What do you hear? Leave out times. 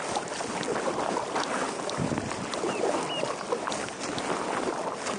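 Water splashing and lapping against a kayak's hull as it is paddled, with irregular small splashes from the paddle strokes and wind buffeting the microphone.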